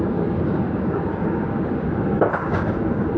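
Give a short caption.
KTM Komuter electric train running at speed, heard from on board: a steady rumble of wheels on the track.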